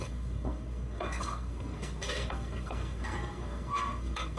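Small ceramic sushi plates and chopsticks clinking against each other: a few sharp clinks, with a steady low hum underneath.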